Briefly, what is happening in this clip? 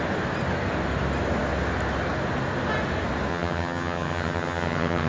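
Airbus A400M's four turboprop engines running at taxi power, heard from a distance as a steady low drone.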